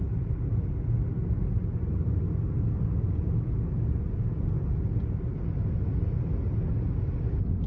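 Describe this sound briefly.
Road and engine noise inside the cabin of a moving car: a steady low rumble.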